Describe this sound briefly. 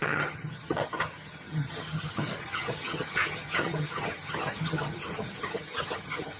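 Spatula stirring and scraping tomato purée into frying spice paste in a non-stick wok.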